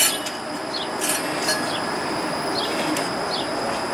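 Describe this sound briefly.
Wheels of a Toronto Flexity Outlook streetcar squealing on the tight loop curve.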